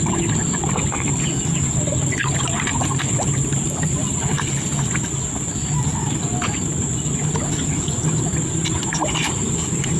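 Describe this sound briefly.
Water lapping and dripping, with small splashes and soft clicks, as hands work a small fish out of a fine-mesh fishing net in the water. A thin, steady high-pitched whine sits underneath.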